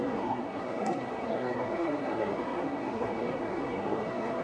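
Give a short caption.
Queensland Rail Electric Tilt Train heard from inside the driver's cab, running at speed: a steady rumble of wheels on the rails with a faint steady hum from the train's equipment.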